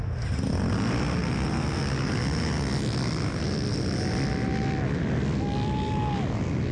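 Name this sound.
ATV engine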